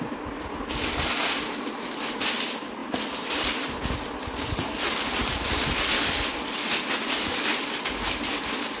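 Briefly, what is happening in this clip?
A cardboard shipping box being opened by hand: the tape worked loose, the flaps pulled back and the contents handled, giving scattered knocks and scrapes of cardboard with stretches of rustling plastic packing, over a steady low hum.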